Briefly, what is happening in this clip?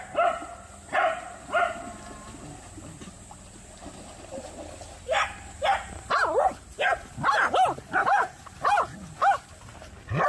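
Corgis barking.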